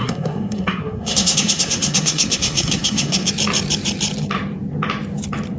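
Pop It fidget spinner handled with light plastic clicks, then spun: a fast, even whirr of rapid ticks starting about a second in and dying away after about three seconds, followed by more scattered clicks.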